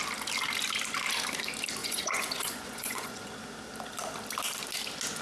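Thick, creamy ice cream custard base pouring from a bowl through a plastic strainer into a mixing bowl, a steady pour that thins out into scattered drips.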